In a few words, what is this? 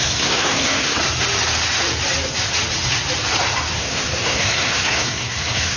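plastic bag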